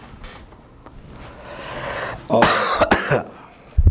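A man coughing, a short run of sharp coughs about two and a half seconds in, preceded by a rising breath.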